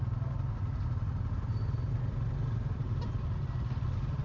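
A small engine idling steadily with a low, even drone.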